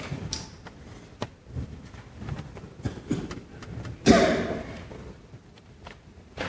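Hushed concert hall in the pause before a band starts playing: scattered rustles, small clicks and breath sounds from the players and audience. One louder sudden sound comes about four seconds in, and a smaller one near the end.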